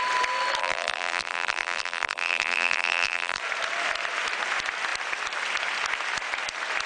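Large audience applauding steadily, dense rapid clapping throughout, with a couple of brief whistles near the start and about two and a half seconds in.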